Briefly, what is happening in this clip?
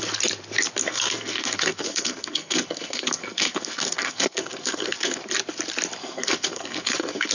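Glossy slime being poked and pressed with the fingers.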